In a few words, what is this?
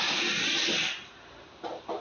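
power tool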